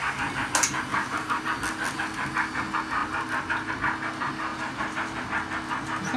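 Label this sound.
model train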